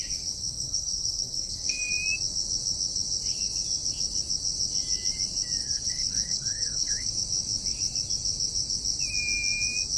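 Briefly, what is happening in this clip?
Steady, rapidly pulsing insect chorus, with short bird chirps and whistles scattered throughout.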